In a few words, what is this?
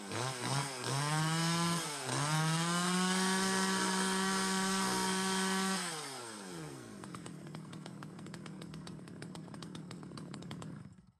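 chainsaw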